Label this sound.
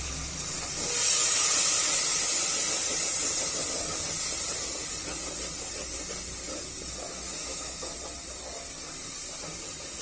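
frying food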